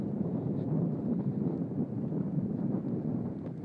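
Wind buffeting a handheld camera's microphone: a steady, rumbling rush that rises and falls slightly.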